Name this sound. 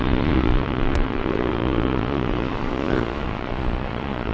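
jet engine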